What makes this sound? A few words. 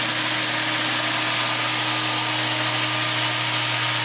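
heater fan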